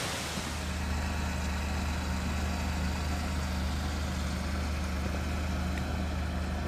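A car engine running steadily with a low, even hum, setting in just after a click at the start.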